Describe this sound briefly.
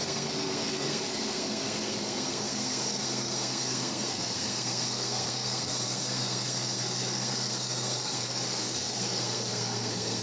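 Jeep engine running under way as the jeep drives along.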